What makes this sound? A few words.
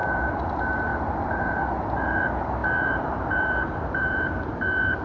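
back-up alarm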